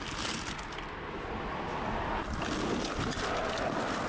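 Handling noise from a metal-framed rolling cart of plastic drawers: a black plastic bag rustling and the drawers and frame rattling and knocking as it is tipped and moved.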